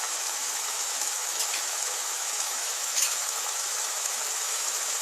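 Poppy-seed paste with onion and tomato sizzling steadily in mustard oil in a wok over medium heat, with a couple of faint ticks.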